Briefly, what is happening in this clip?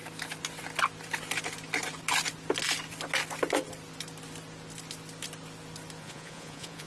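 A spoon scraping and knocking in a plastic tub while stirring a thick, clumpy mix of wet sand, glue and detergent.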